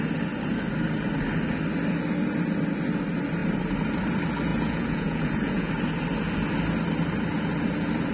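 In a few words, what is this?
backhoe loader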